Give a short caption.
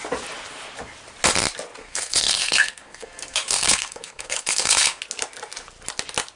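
Packing tape being cut and peeled off a taped-up package: a string of short rips and crinkles with clicks between them.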